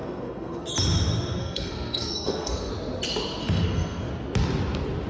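A basketball dribbled on a hardwood court: about seven bounces, a little under a second apart, starting about a second in. Between them come short high squeaks of sneakers on the floor.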